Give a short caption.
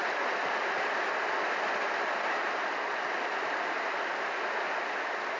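The Snake River's shallow riffles running over stones.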